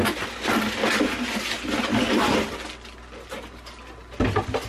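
Plastic packaging crinkling and a cardboard box rustling as parts are pulled out of it, busy for about three seconds and then quieter, with one sharp knock near the end.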